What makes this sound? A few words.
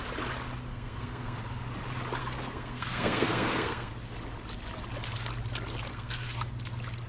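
ocean waves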